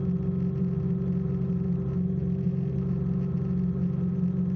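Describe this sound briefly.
Light aircraft's piston engine and propeller droning steadily at constant power, heard in the cockpit.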